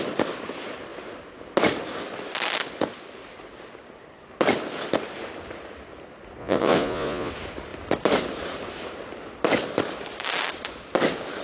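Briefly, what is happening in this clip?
Russkiy Feyerverk P7342 'Встречайте', a 16-shot firework battery of 1-inch (25 mm) calibre, firing shot after shot.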